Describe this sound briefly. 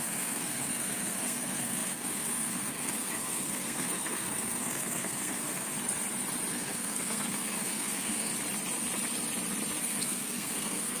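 Pan of tilapia paksiw broth at a rolling boil: steady bubbling and hiss, with a thin, steady high-pitched whine over it.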